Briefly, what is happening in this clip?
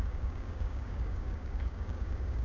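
Steady low rumble of a tour coach cruising at motorway speed, heard inside the passenger cabin: engine and tyre noise with a faint steady hum.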